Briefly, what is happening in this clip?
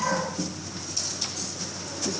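Puppy searching along a row of wooden scent boxes: scattered light taps and knocks. Quiet voices murmur now and then.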